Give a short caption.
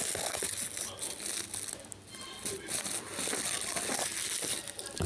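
Plastic packaging crinkling and rustling as a parcel is opened and handled, with scattered small clicks.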